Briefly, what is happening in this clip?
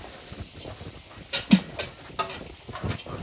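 Clatter at a food stall: scattered light clicks and knocks.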